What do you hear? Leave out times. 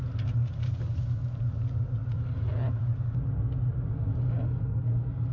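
Propane burner under a large stew kettle running with a steady low rumble, with scattered light clicks as cans of lima beans are emptied into the boiling pot.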